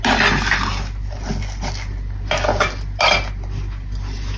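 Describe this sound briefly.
Metal spoon scraping stiff cake batter out of a glass mixing bowl into a round glass baking dish.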